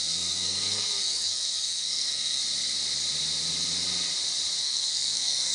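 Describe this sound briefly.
Steady high-pitched drone of an insect chorus, with a bird giving two short runs of four chirps.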